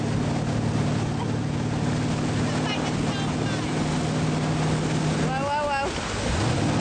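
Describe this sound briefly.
Motorboat engine running steadily while towing, with the rush and splash of its wake; the engine's pitch shifts a few times.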